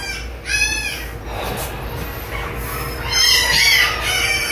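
Week-old XL American Bully puppies crying with short, high-pitched, meow-like squeals: one about a second in and a louder run of several about three and a half seconds in. The newborn pups are crying for their mother.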